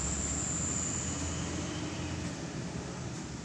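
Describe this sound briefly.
Busy road traffic: a steady mix of engine noise and road noise from passing trucks and motorcycles.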